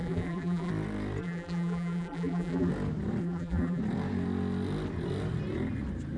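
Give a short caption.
Can-Am Renegade X-MR 1000R's V-twin engine revving hard as the ATV drives through a deep mud hole, its tyres throwing mud and water.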